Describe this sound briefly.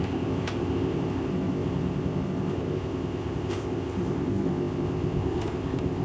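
People's voices talking over a steady low mechanical rumble.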